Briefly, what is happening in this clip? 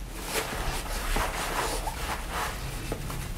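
Paper tissue wiping poured water off a waterproof fabric backpack.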